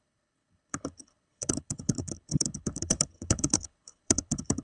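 Typing on a computer keyboard: a fast run of key clicks that starts about a second in, after a short silence.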